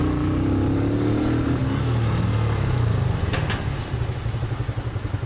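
Honda CGL 125's single-cylinder four-stroke engine heard from the saddle, revving up as the bike accelerates for about two seconds, then easing off the throttle. A short clack comes about three and a half seconds in, and the engine then runs at low revs with a loping beat.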